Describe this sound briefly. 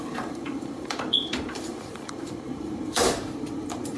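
Light clicks and taps of plastic action figures being handled and posed on a cardboard backing card.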